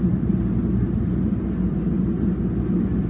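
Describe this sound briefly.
Diesel train rumbling steadily: a continuous low drone with no clear change in level.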